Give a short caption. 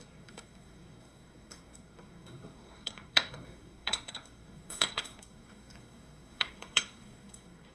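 Small ceramic side dishes set down one after another on a hard tabletop and lifted off a tray: a scatter of sharp clinks and knocks.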